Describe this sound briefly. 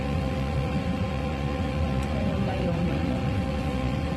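Steady machine hum with a constant whine over a low rumble.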